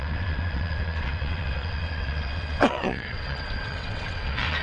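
A pair of Norfolk Southern diesel locomotives rumbling steadily as they move slowly through the yard, with a steady whine above the engine drone. About three seconds in there is one short, sharp, loud sound that quickly falls away.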